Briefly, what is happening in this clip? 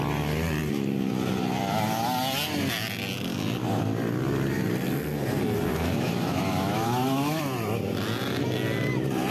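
Several dirt bike engines revving on a motocross track, their pitch rising and falling over and over as the bikes accelerate and back off.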